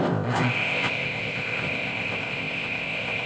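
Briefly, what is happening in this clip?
A few knocks as wood is set on the miter sled.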